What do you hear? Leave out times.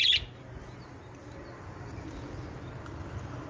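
Budgerigars chirping.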